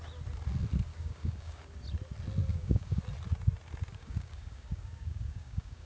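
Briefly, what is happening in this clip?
A horse shifting its feet on straw-covered dirt.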